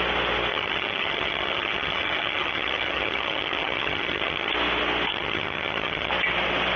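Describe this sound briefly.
Soft rain falling.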